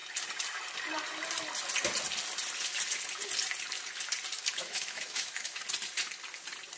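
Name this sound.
frying egg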